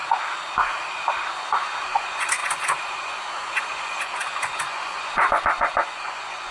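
Light footsteps on pavement, then a locked glass shop door pulled and rattled against its frame: five sharp knocks in quick succession about five seconds in, over the steady hiss of an old film soundtrack.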